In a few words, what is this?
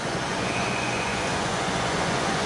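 steam locomotive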